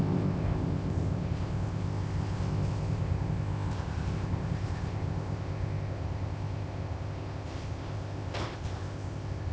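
Cummins ISL9 diesel engine of a 2011 NABI 40-foot transit bus running with a steady low drone. Its note changes about halfway through, and there is a short sharp sound about eight and a half seconds in.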